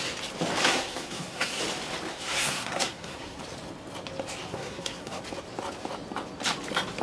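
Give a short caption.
A knife scraping flesh off a shark fin on a wooden cutting board: irregular scrapes, clicks and taps, with a few longer scraping strokes.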